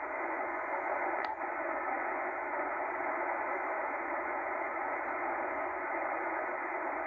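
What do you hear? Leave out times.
Tecsun H-501X shortwave receiver in upper-sideband mode being tuned upward through about 12.2 to 12.4 MHz: steady static hiss from the speaker.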